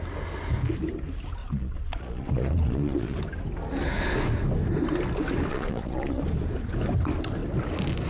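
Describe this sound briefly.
Wind rumbling on the microphone over water slopping against a boat hull.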